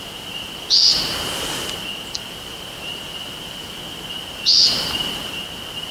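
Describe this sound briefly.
American woodcock peenting on the ground.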